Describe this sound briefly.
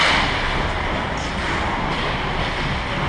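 Ice hockey rink game sound: a steady noisy rumble of the arena, broken by a few short sharp sounds of play on the ice.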